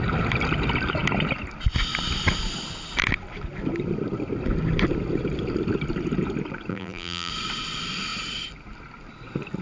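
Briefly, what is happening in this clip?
A scuba diver breathing through a regulator.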